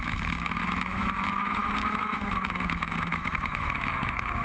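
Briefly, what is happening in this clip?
Racing kart engine heard from a camera mounted on the kart, revving up on the straights and dropping off into the corners, its pitch rising and falling several times.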